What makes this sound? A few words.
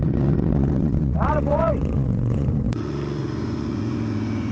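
ATV engine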